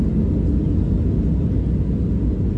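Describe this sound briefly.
Jet airliner cabin noise on landing approach, heard from a window seat: a loud, steady low rumble.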